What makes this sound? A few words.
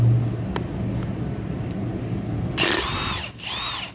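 impact wrench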